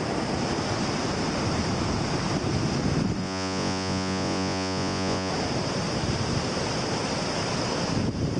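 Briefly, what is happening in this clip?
Lagoon floodwater rushing and churning through a breach in a sand dyke, draining into the ocean as a loud, steady rush of white water.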